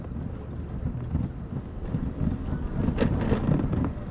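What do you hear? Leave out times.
Wind rushing over an action camera's microphone while riding an electric scooter, with a low road rumble underneath and a few sharp knocks.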